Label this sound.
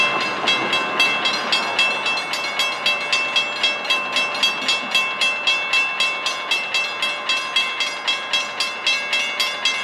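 crossing bell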